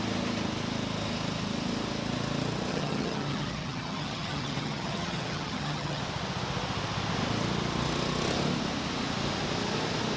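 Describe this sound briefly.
Vespa GTS 250 scooter's single-cylinder four-stroke engine running under way, its pitch rising and falling with the throttle, over a steady rush of road and wind noise.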